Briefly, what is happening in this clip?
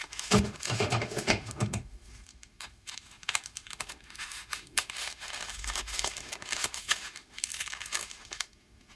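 Crinkling and tearing noises with sharp snips as scissors cut at a small foam paint roller, coming in irregular short bursts with pauses between.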